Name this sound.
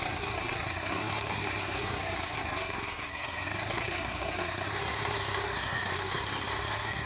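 tractor engine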